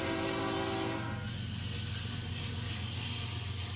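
Diesel freight locomotive's air horn sounding a chord that cuts off about a second in. It is followed by the steady low rumble of the engine and rolling wheel noise as the locomotive passes close by.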